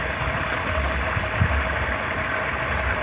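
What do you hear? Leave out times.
Water pouring over a small concrete weir and splashing into a shallow stream pool, a steady rush.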